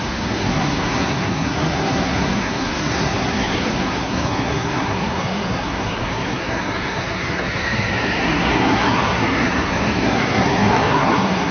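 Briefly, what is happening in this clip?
Steady city road traffic, with cars passing close by, while the ER9T electric multiple unit runs past on the line alongside.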